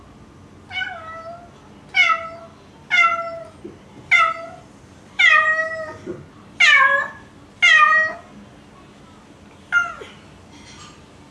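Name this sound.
cat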